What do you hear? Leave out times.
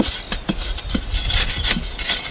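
Dry, sandy soil being scraped and rubbed by hand while holes are dug out, in short irregular scrapes with a few small knocks.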